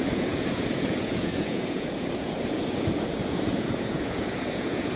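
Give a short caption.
Surf breaking and washing up on a sandy beach, a steady rush of waves, with wind buffeting the microphone.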